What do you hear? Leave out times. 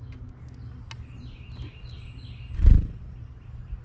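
Small birds chirping at a feeder in quick series of repeated high notes, several times over. Three sharp knocks stand out.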